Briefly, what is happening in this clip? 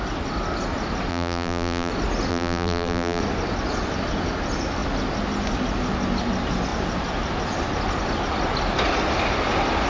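Diesel locomotive hauling a passenger train on approach, its engine drone and rail noise growing steadily louder.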